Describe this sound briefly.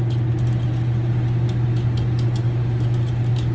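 Steady low hum throughout, with scattered light clicks and clinks of copper wire being handled as it is stripped from a dryer stator.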